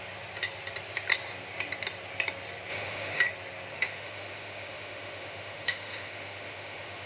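Metal teaspoon clinking against the inside of a ceramic mug as tea is stirred: a quick run of light clinks over about three seconds, then one more a couple of seconds later, over a steady low hum.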